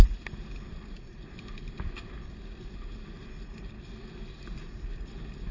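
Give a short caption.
Cross-country mountain bike rolling along a dirt forest singletrack: a steady low rumble of the tyres and ride.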